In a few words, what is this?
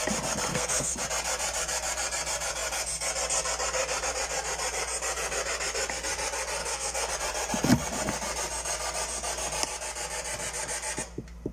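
static noise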